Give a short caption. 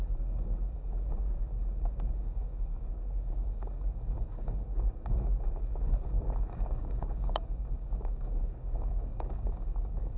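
Steady low rumble inside a car's cabin as it drives along a rough, potholed road.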